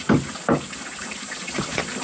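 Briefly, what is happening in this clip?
Water trickling and splashing, with a few sharp knocks a little past the quarter mark.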